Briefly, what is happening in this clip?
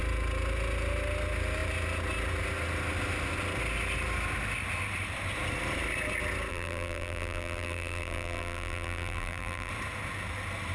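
Go-kart engine heard from the kart itself at racing speed.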